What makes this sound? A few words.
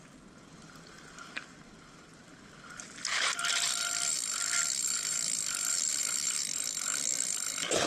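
fishing reel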